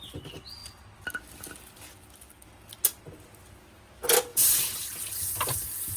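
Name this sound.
tap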